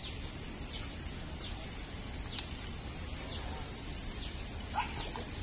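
Steady high-pitched insect drone with a bird repeating short falling chirps about every half-second, over a low background rumble.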